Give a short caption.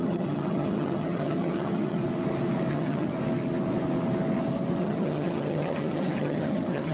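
Turbine helicopter running steadily, heard from inside the cabin: a loud even roar with a steady high whine over it.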